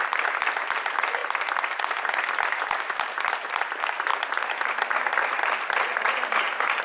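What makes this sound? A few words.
applause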